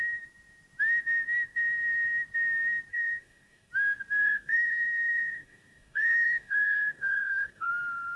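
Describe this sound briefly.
A person whistling a slow tune in long held notes, each sliding up into its pitch, with short breaks between phrases.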